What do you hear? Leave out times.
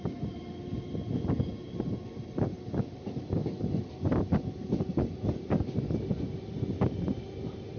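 Diesel-electric multiple unit (DEMU) train running, heard from an open carriage window: the wheels clatter over rail joints and points, over a steady drone that rises slowly in pitch as the train picks up speed.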